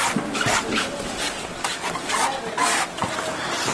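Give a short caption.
A knife shaving and scraping a coconut.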